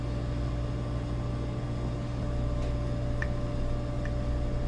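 Steady electrical mains hum with a hiss. A few faint light ticks come about two and a half to four and a half seconds in, as a small screw is turned into the 3D-printed plastic mouse body with a hand hex driver.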